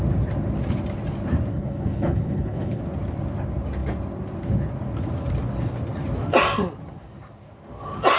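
Cabin noise of a MAN RR8 shuttle bus under way: a steady low engine and road rumble that drops in level about seven seconds in. Three short sharp noises come near the end.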